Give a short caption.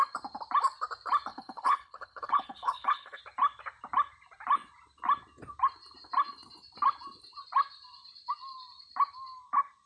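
White-breasted waterhen calling.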